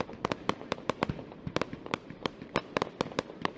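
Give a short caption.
Aerial fireworks display.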